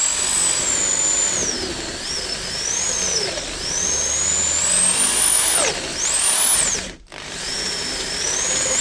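Hand-held electric drill boring out the remains of a seized spark plug in an aluminium Mazda MX-5 cylinder head, with the bit running hot. The motor's whine rises and sags as the bit bites, cuts out for a moment about six and a half seconds in, starts again, then winds down near the end as the drill is lifted out.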